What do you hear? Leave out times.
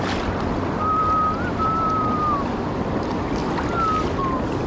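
Fast river current rushing steadily over a shallow riffle.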